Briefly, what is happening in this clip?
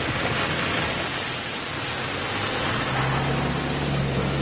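Toyota Land Cruiser Prado SUV crawling through mud on an off-road course: a low engine drone under a steady hiss of tyres churning and spraying mud.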